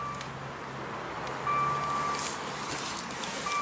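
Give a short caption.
A Maserati Ghibli's warning chime with the driver's door standing open.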